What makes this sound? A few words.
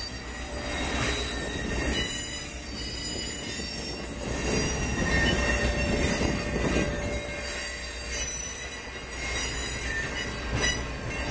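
passenger train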